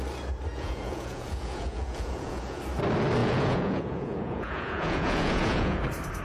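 Military jets roaring overhead as they fire rockets: a continuous deep rumble, with two loud rushing surges about two and a half and four and a half seconds in.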